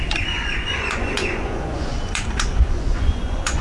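Several sharp plastic clicks as a portable electric tyre inflator is handled and its controls pressed, over a low rumble; the inflator's motor stays silent, not starting.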